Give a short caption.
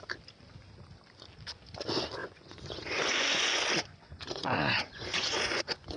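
Close-up eating sounds of tender palmyra fruit (ice apple, nungu): sucking and biting as the soft jelly is eaten straight from the cut fruit held to the mouth.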